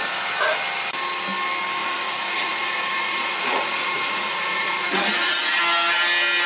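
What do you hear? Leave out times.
A steel ruler and pen knocking and scraping on a block of wood during marking out.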